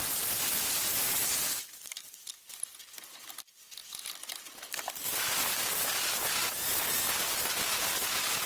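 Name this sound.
angle grinder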